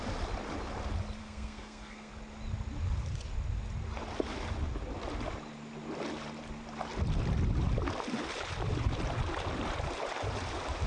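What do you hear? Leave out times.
Fast-flowing river water rushing, with legs wading through it and splashing, and wind buffeting the microphone in a low, uneven rumble.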